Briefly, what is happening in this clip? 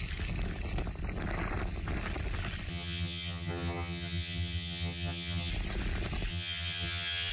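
Toyota Land Cruiser KDJ120's turbodiesel engine pulling the SUV up a steep loose-dirt slope, a steady low rumble.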